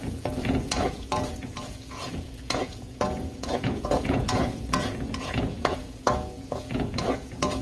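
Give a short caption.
Diced onions and garlic sizzling in oil in a black wok.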